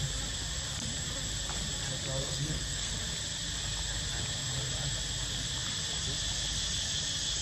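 Steady chorus of insects: a continuous high-pitched drone at two high pitches, with one sharp click about half a second in.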